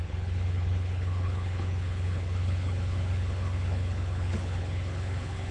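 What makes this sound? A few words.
car engine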